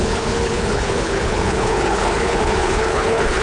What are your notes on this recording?
Gold Cup 2020 ... 2 & 4 strokes ... Memorial Out ... dpa 4060s to Zoom H5 clipped to bag ...